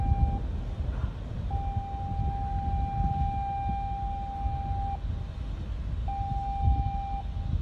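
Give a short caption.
A ship's horn sounding a series of blasts on one steady high note.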